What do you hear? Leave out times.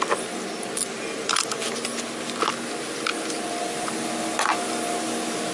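Scattered light clicks and taps of a spark plug socket wrench on the spark plug as it is loosened and taken out of a Husqvarna 128LD string trimmer's engine, over a faint steady hum.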